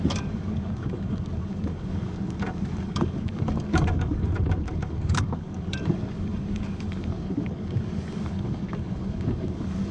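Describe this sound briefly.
Wind rumbling on the microphone aboard an open boat, over a steady low hum.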